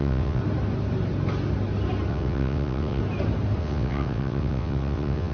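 Bakery dough divider and conveyor line running, a steady low hum under a continuous mechanical noise, with a couple of brief clicks.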